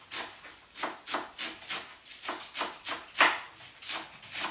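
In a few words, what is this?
knife chopping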